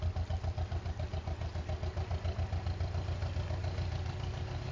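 Narrowboat's diesel engine running as the boat passes, a low, fast, even beat.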